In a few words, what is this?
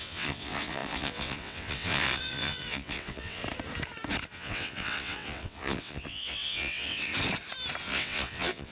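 crying child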